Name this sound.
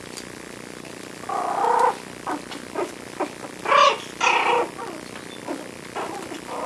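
puppy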